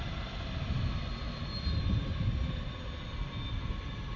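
Parked AH-64E Apache helicopter with its rotors stopped, turbine running: a steady whine of several high tones over a low rumble.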